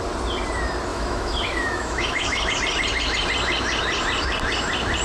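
A bird calling over steady outdoor background noise: two short falling chirps, then a fast run of repeated high notes, about six or seven a second, lasting about three seconds.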